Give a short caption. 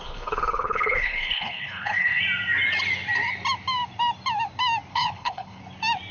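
Birds giving many short, repeated calls, in several clips cut together.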